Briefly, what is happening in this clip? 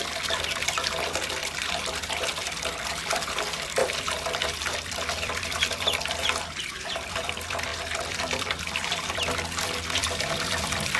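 A stream of water pouring from a pipe into a shallow metal basin of water, a steady splashing and trickling as ducklings paddle in it, with a few faint high duckling peeps now and then.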